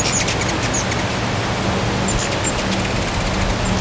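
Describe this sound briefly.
Hummingbird's thin, high-pitched chips and squeaky chatter, in two bouts of quick notes.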